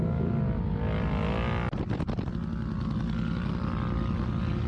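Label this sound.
ATV engine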